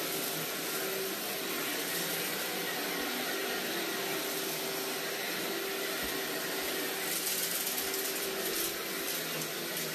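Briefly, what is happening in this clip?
Upright vacuum cleaner running steadily over a heavily soiled carpet, its motor humming as the brush pulls up crunchy grit and debris.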